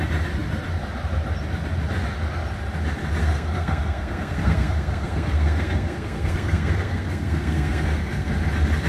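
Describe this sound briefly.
Manifest freight train's cars rolling past: a steady low rumble with the wheels clicking over rail joints.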